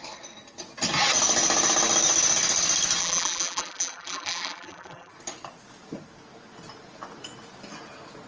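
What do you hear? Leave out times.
Corded electric jackhammer breaking up stone pool coping, running in bursts.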